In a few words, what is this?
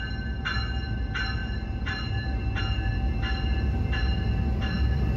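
passenger train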